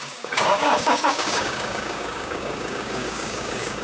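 Safari vehicle's engine starting: a second or so of cranking and catching, beginning about half a second in, then running steadily.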